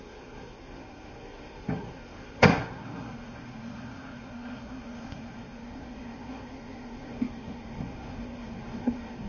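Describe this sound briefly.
Aluminium crankcase halves knocking together as the upper case half is worked down over its locating dowels and crank bearings.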